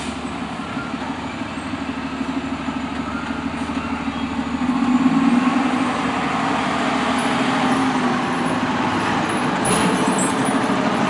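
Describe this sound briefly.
Pierce fire engine's diesel engine running at a stop.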